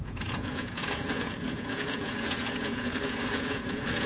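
Warn XD9000i electric winch running with a steady motor hum, winding in its wire rope so that the line draws taut. It starts up just after the beginning.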